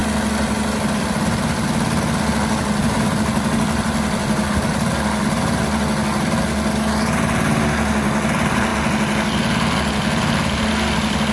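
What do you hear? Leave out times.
DA-200 four-cylinder boxer engine of a 40%-scale model Extra 330 LX running on the ground with its propeller turning, idling steadily.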